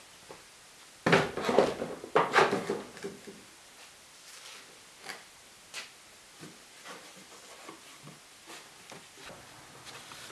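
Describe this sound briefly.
Sparse knocks, scuffs and clicks of someone moving about on a concrete floor.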